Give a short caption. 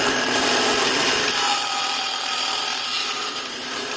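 Table saw running steadily while its blade cuts the corners off wooden blanks on a crosscut sled.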